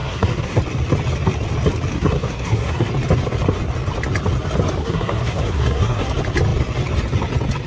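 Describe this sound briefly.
Horse-drawn wooden cart rolling along a paved path: a steady, loud rumble and rattle from its wheels and frame, with many small irregular knocks.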